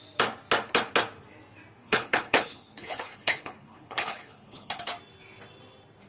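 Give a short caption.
A spatula stirring rice as it fries in butter in a kadhai, scraping and clinking against the pan over a faint steady sizzle.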